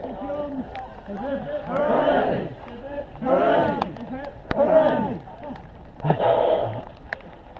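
Several men's voices shouting and cheering without clear words: about five loud calls, each rising and falling in pitch.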